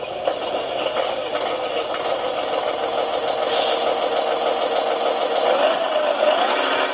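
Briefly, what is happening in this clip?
Simulated diesel truck engine sound played by an ESP32-based RC sound controller through the model's speaker, while the controller's shaker motor vibrates the truck.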